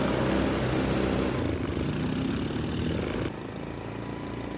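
A small 150cc automatic ATV engine running while riding on a dirt trail, with rough, steady engine noise that drops in level and eases off almost three and a half seconds in.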